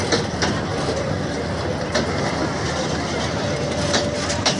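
Carnival ride machinery running: a steady heavy rumble with irregular sharp clicks and rattles from the moving ride.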